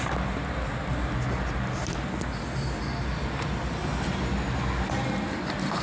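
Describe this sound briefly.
Scattered small clicks and knocks of a device being handled.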